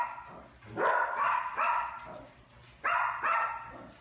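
Dogs barking, about six short, sharp barks in two bursts, eager for their dinner.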